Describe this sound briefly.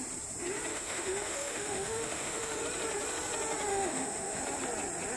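Electric motor and gearbox of an Axial SCX10 III 1/10-scale RC crawler whining, the pitch rising and falling as the throttle changes while it crawls over rocks. A steady high-pitched hiss runs underneath.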